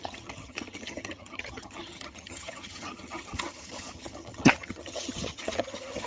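Cane Corso puppies sniffing and scuffling about at close range, with scattered small clicks and rustles and one sharp knock about four and a half seconds in.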